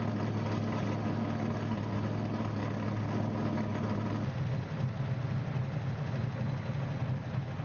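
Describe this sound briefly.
Off-road race truck engine running steadily, its sound shifting at a few points.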